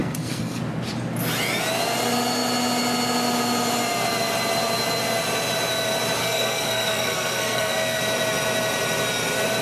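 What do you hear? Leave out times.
Hand-held drill whining steadily as it cuts through a jig's drill bushing into an aluminium Harley-Davidson Twin Cam cylinder head, boring the hole for a 10 mm manual compression release. A few short clicks come first.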